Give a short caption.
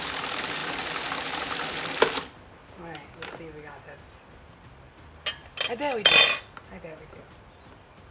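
Pepper mill grinding with a run of sharp clicks.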